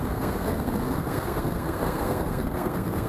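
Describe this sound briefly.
Steady wind rush over the microphone of a camera on a motorcycle riding at road speed, with the motorcycle's engine and tyre noise underneath.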